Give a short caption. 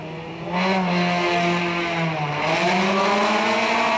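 Honda Civic hillclimb car's four-cylinder engine held high in the revs under hard acceleration, its pitch dropping at each gearshift.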